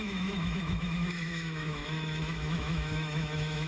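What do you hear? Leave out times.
A racing kart's two-stroke engine running hard, heard onboard, its pitch dropping in steps and climbing again as the revs fall and rise around the lap.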